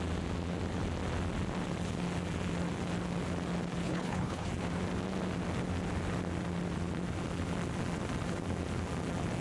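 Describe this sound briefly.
Tarot multirotor drone's electric motors and propellers buzzing steadily, heard from the camera on board, the hum's pitch wavering slightly. Wind noise on the microphone.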